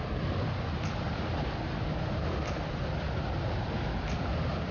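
Water rushing and splashing along the hull of a motor yacht under way, with heavy wind buffeting the microphone as a steady low rumble.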